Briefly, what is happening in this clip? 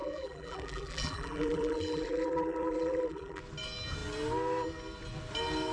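Steam locomotive whistle blowing a chord in four blasts: long, long, short, long, the signal a train gives when approaching a crossing.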